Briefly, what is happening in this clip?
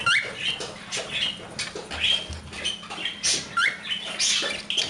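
Pet cockatiels and a budgie chirping and chattering in short, quick chirps, some sliding up in pitch, mixed with scattered light clicks.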